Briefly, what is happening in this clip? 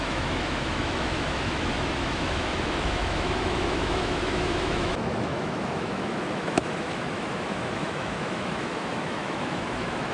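Steady rushing of water.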